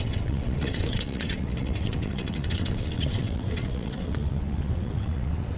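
Shared bicycle rolling over a dirt path: a dense, irregular rattling and clicking from the bike and its front wire basket over a low rumble of tyres and wind. The clicking stops about four seconds in, leaving the rumble.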